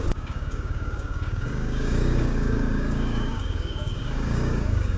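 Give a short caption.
Motorcycle engine running as the bike rides slowly through traffic.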